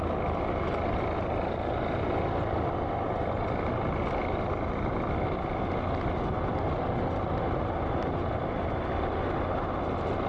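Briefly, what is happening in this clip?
Motorcycle engine running at riding speed, mixed with steady wind noise rushing over the microphone.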